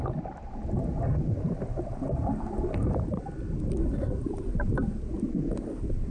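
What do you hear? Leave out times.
Water sloshing and lapping against a GoPro's waterproof housing as it bobs in and out of the surface: a muffled, uneven churning that swells and fades, with small knocks against the case.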